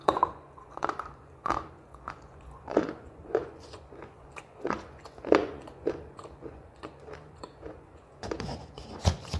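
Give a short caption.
Close-up chewing of a hard, crunchy slate-type pica item: a quick run of crisp, irregular crunches.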